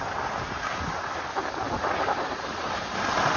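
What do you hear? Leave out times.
Skis hissing and scraping over groomed, packed snow on a downhill run, with wind buffeting the microphone.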